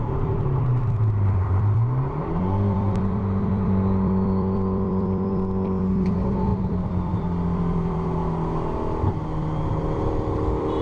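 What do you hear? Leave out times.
Tuned Mitsubishi Lancer Evolution X's turbocharged four-cylinder at full throttle, heard from inside the cabin on a freeway pull. It climbs steadily in pitch through the gears, and the pitch drops and rises again at several gear changes, with tyre and wind noise underneath.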